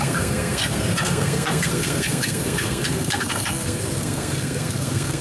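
Noodles sizzling on a large hot iron pan while metal spatulas stir and scrape them, with scattered short scraping clicks over a steady low hum.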